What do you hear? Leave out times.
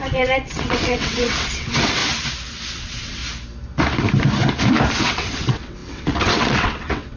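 Shredded paper filler and cardboard rustling and crinkling as hands dig through a gift box, in two long stretches, with small knocks of the box flaps.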